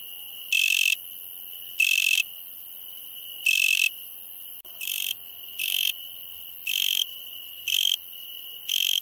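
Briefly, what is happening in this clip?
Night insects calling: a steady high-pitched trill.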